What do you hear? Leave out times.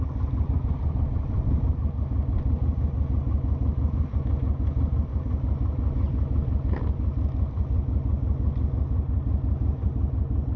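Kawasaki Vulcan 2000's two-litre V-twin engine running steadily at low revs, an even train of low exhaust pulses with no revving.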